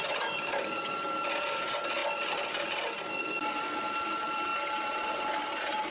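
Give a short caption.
Wood lathe running with a steady whine while a hand-held turning tool cuts into the spinning wooden blank.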